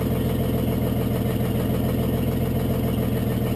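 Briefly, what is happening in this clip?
Detroit Diesel 6-71 two-stroke diesel of a 1955 GMC TDH-4512 bus idling steadily, exhausting through a short 4-inch elbow set in the manifold rather than a full exhaust system.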